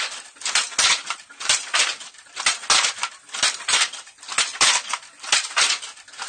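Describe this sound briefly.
Wooden treadle hand loom weaving Troso cloth.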